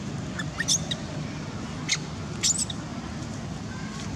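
Baby long-tailed macaque crying in short, sharp, high-pitched squeals, about four times, over a steady low background rumble.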